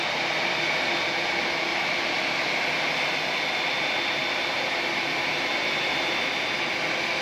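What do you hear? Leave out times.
Boeing 787-8 Dreamliner jet engines running on the ground.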